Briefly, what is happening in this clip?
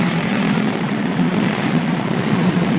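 Several small go-kart engines buzzing together in a steady drone as the karts lap a dirt track, rising and falling slightly as they pass, heard inside a large indoor arena.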